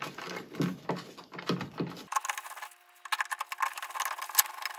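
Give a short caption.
Gloved hands pushing a plastic occupancy sensor into a metal electrical box, with rustling and knocking.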